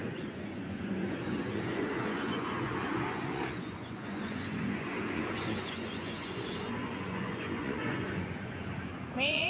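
A cat meows once near the end, a short rising, wavering call, over a steady background of street traffic. Three high, pulsing trills sound a few seconds apart in the first half.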